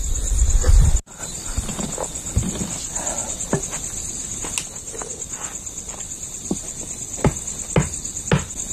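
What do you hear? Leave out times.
Steady high chirring of crickets.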